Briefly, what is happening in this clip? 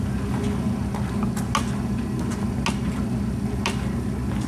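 Footsteps of a man in trainers on a hard floor: a few sharp, irregularly spaced clicks, four of them loud, over a steady low hum.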